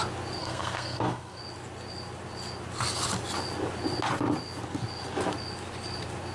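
Paper and ribbon rustling with a few sharp knocks, loudest about a second in and again past four seconds, as a layered paper medallion is handled, set down and pressed together. Behind it a short high chirp repeats steadily about twice a second.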